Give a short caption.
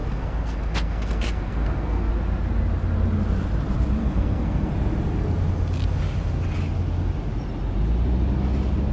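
Lamborghini Murciélago LP650-4 Roadster's V12 idling with a steady low rumble, scattered with short sharp ticks.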